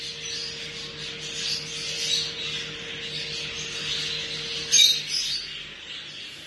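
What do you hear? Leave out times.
Budgerigars chirping continuously in a high, fluttering chatter.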